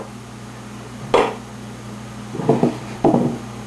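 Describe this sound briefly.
Cups and a plastic bowl knocking and clattering against each other and a wooden tabletop in four short bursts while white powder is scooped and tipped into the bowl, over a steady low hum.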